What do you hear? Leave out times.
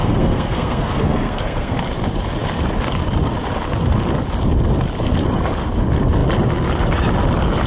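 Mountain bike riding fast down a rough dirt trail: tyres rolling over loose dirt and rock with wind buffeting the microphone, and a few sharp knocks and rattles from the bike over bumps.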